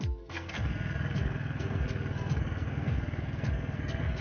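TVS motorcycle's single-cylinder engine cold-started on the electric starter: it catches about half a second in and settles into a steady idle.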